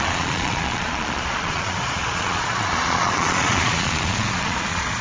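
Steady rushing noise of distant road traffic, swelling a little about three seconds in.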